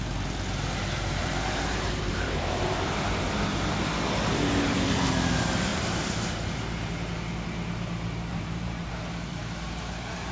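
Motor vehicle engine running steadily nearby, a low drone that swells a little around the middle.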